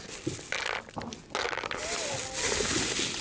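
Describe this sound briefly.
Raw shelled groundnuts clicking and rattling as they are scooped by hand from a plastic bag into a plastic basin, with the bag rustling.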